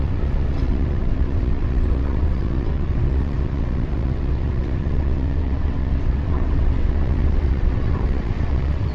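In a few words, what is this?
machinery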